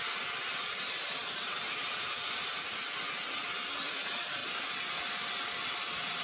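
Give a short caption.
Conair InfiniPro hot air spin brush running, a steady rush of blown air with a thin high motor whine.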